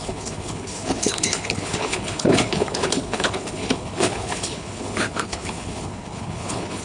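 A cat's struggle inside a lidded woven basket: scattered creaks, scrapes and rustles of the weave and lid as the cat pushes up from below, with a sharp knock about two seconds in as the lid is forced.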